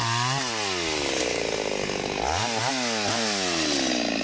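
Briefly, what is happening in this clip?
Solo by AL-KO 652 gasoline chainsaw's two-stroke engine running at high speed while cutting through a log, its pitch wavering as the chain loads and frees.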